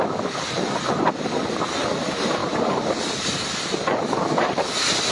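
Typhoon-force wind gusting with heavy rain, buffeting the microphone. The rushing noise swells and eases from gust to gust.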